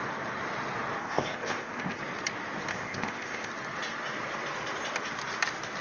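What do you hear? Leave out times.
Steady road and wind noise inside a moving Chevrolet car's cabin.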